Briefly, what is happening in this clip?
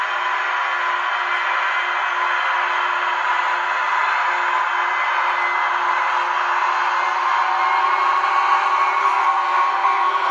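N-gauge model trains running on the layout: a steady whir of small electric motors with wheel clatter on the track.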